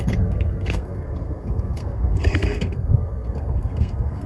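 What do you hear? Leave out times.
Wind rumbling on the microphone.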